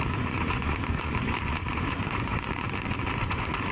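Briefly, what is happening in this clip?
Bandolero race car's Briggs & Stratton single-cylinder engine running steadily and loud, heard from inside the open cockpit.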